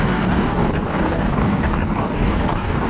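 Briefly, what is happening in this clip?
Wind rushing over the microphone and a motorcycle engine running, heard from the moving bike. The noise is steady throughout.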